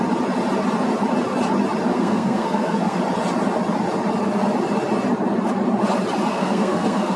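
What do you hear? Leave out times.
Steady engine and road noise inside an ambulance's cab as it drives along.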